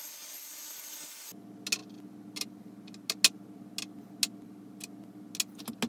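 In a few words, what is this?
plastic tray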